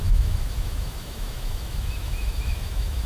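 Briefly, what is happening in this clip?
Wind buffeting the microphone as a low rumble that starts suddenly.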